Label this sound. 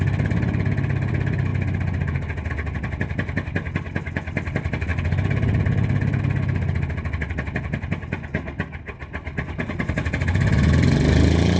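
car engine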